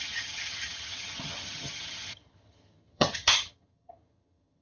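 Sukiyaki of beef and leeks sizzling in a skillet with a steady hiss that cuts off about two seconds in. A little later a beer can is cracked open: two sharp pops in quick succession from the pull tab, then a small click.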